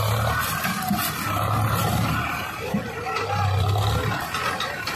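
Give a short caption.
Farm tractor's diesel engine running under load as it pulls a trailer full of cut sugarcane across the field.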